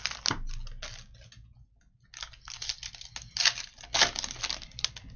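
A foil trading-card pack wrapper crinkling and tearing as it is ripped open by hand. The rustling comes in two bouts with a short pause between.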